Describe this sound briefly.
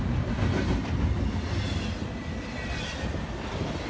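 BNSF double-stack intermodal freight train rolling past at close range.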